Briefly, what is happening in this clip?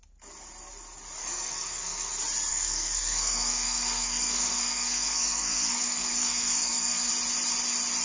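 Cordless drill running on the metal rail of an amplifier chassis.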